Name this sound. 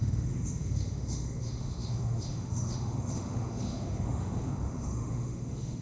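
bird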